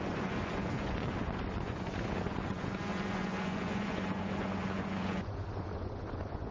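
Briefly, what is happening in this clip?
Camera drone's propellers humming steadily with wind rushing over the microphone.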